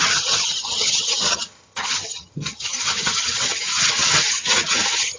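White tissue paper rustling and crinkling as it is handled and unwrapped, an uneven crackly rustle that stops briefly about two seconds in.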